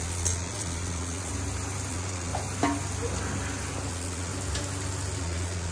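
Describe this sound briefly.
Metal spoon clinking now and then against a steel bowl and an aluminium pot as chicken pieces and gravy are spooned onto rice, over a steady hiss with a low hum.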